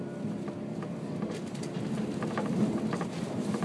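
Interior running noise of a JR 185-series electric train at speed: a steady rumble of wheels on rail, with scattered light clicks from the track in the second half.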